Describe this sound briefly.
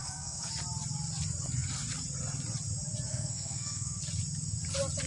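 Insects trilling steadily at a high pitch over a low steady rumble, with faint scattered ticks.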